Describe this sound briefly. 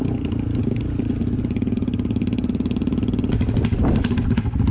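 Custom bobber motorcycle built on a Yamaha Scorpio.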